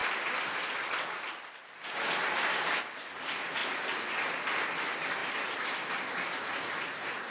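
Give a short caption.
Audience applauding.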